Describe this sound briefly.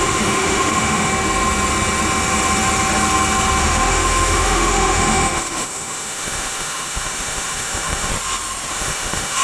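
Sawmill band saw running with a steady whine while timber is fed through the blade.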